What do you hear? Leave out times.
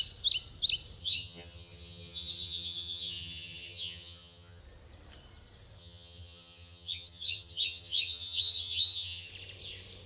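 Songbirds singing in a woodland.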